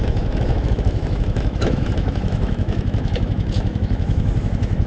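Small single-cylinder Honda motorcycle engine running at low speed as the bike rolls slowly and pulls up.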